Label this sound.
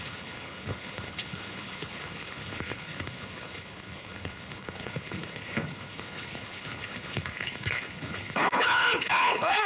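crash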